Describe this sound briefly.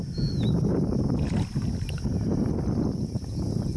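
Water sloshing and swirling around the legs of an angler wading waist-deep while playing a carp, swelling and fading in long waves.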